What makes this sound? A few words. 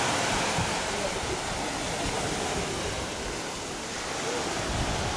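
surf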